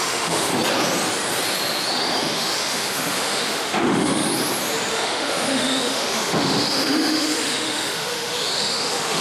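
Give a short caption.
Several radio-controlled electric touring cars with 17.5-turn brushless motors racing on carpet: overlapping high motor whines rising and falling as the cars accelerate and brake, over a steady tyre hiss, with a few sharp knocks along the way.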